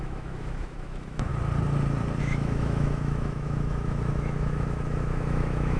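TVS Ronin 225's single-cylinder engine running under way, heard from the rider's seat with wind noise. A short click about a second in, after which the engine gets steadily louder.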